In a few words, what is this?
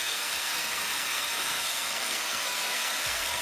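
circular saw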